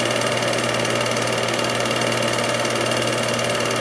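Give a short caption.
An 8mm film projector running: a steady mechanical whirr and hum that does not change across the picture's scene cuts.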